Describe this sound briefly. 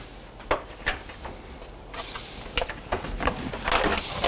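Scattered small plastic clicks and knocks as refrigerator wiring harness connectors are plugged together and the plastic back panel is handled.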